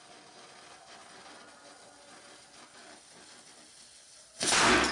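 Small homemade model cannon, its charge the powder from firecrackers packed in heavily, hissing faintly as it burns and sparks, then firing with a single loud bang about four and a half seconds in.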